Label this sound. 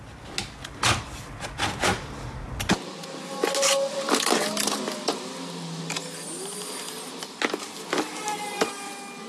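laptop handling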